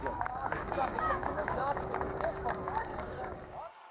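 Overlapping shouts and calls of young footballers, many high-pitched voices at once, over low wind rumble on the microphone. It all cuts off abruptly just before the end.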